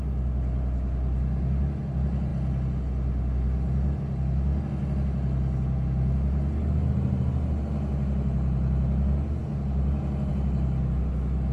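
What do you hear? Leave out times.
Diesel engine running at a steady throttle, heard from inside the cab.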